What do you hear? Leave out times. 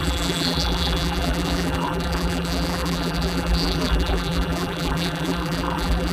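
Forest stream running with a steady rush of water, and small birds chirping and calling above it throughout.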